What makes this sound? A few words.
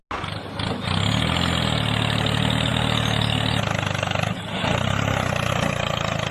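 tractor engine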